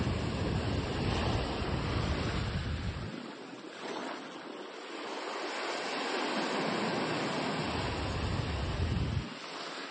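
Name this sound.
ocean waves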